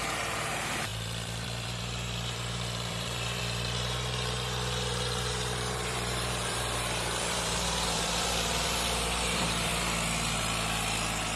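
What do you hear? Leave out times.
Farmtrac 60 tractor's diesel engine running under load while hauling a fully loaded trolley, a steady low hum.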